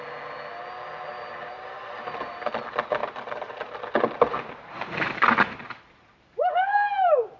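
A tall conifer being felled: over a steady engine drone, the wood cracks and splinters for a few seconds, then the tree crashes down through branches onto the ground. Just after the fall comes one short rising-and-falling whoop.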